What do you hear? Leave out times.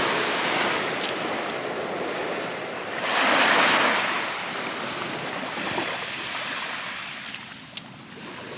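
Waves breaking on a beach.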